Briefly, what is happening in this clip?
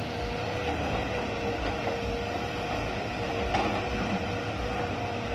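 Hitachi hydraulic excavator running under load while digging and loading soil, its engine and hydraulics making a steady whine, with a couple of knocks from the bucket and soil.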